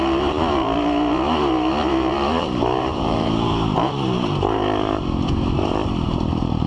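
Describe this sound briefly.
Pit bike's single-cylinder four-stroke engine heard on board while riding a dirt track, its pitch rising and falling again and again as the throttle opens and closes.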